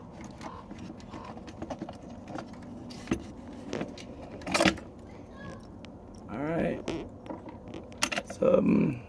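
Light metallic clicks and rattles of small fasteners being handled as the reverse cable end is unscrewed by hand from its bracket, with a sharper click about four and a half seconds in.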